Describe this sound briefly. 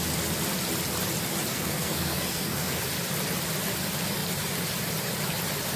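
Steady rain: an even hiss of falling drops.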